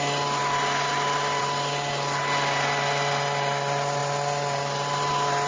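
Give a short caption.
Leaf blower running at a steady high speed.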